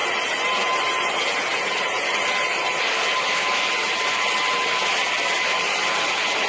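Canister wet-and-dry vacuum running steadily, a constant rushing noise with a high whine over it.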